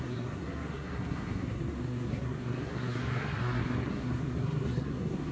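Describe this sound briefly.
A steady low engine hum.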